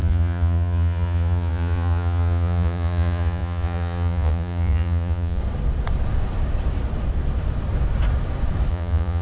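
Steady low rumble of engine and road noise inside a moving bus, with a few faint clicks near the middle.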